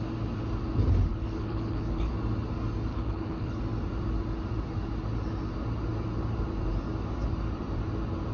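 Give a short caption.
Road noise inside a moving vehicle at highway speed.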